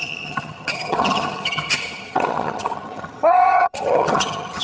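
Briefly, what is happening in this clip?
Tennis rallies on an indoor hard court: repeated sharp impacts of the ball off racket strings and bouncing on the court, with short high squeaks of shoes on the court surface, over several points.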